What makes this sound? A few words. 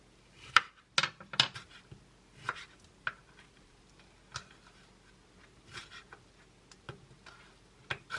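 knife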